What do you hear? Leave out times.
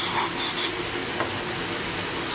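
Short scraping and rubbing sounds as a gloved hand handles the metal body and parts of a Newlong sewing machine during servicing, in several quick clusters, over a steady low hum.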